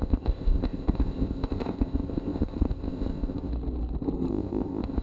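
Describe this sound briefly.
Mountain bike riding fast over a rough forest trail and grass, with wind buffeting the helmet- or bike-mounted camera's microphone as a steady low rumble. Frequent clicks and knocks come from the bike jolting over bumps and roots.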